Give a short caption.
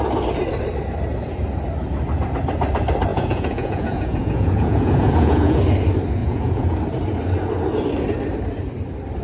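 Double-stack intermodal freight cars rolling past at speed: a steady rumble and clatter of steel wheels on the rails, swelling and easing as each car goes by, with a faint high wheel squeal now and then.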